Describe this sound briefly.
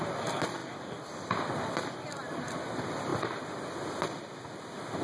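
Aerial fireworks shells bursting in a display, a dozen or more sharp bangs at irregular intervals.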